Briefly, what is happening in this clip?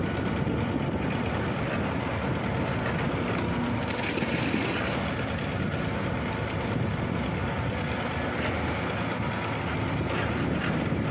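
Large hydraulic excavator's diesel engine running steadily as the machine digs wet mud out of a pit.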